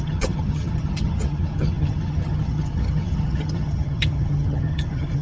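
Steady low rumble of a running car engine, with a few faint, scattered clicks of eating.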